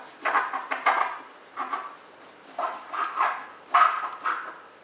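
Kitchen knife cutting streaky bacon into thin strips on a board: a series of short slicing strokes, with two sharper ones near the end.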